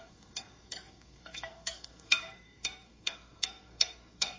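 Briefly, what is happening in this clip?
Metal spatula tapping and scraping against a skillet while stirring garlic frying in olive oil.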